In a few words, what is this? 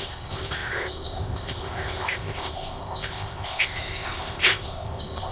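pigeon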